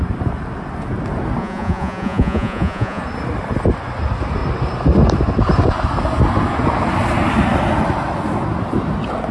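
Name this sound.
wind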